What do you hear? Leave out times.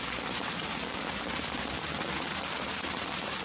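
Heavy rain falling steadily, an even unbroken hiss throughout.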